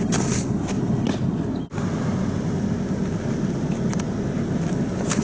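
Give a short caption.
Fastpitch softball pitches smacking into a catcher's mitt.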